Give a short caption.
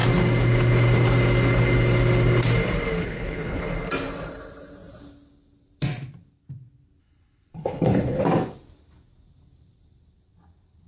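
Delta DP220 drill press running a 1-inch hole saw through a plywood disc: a steady motor hum, with the rasp of the saw cutting wood rising and falling.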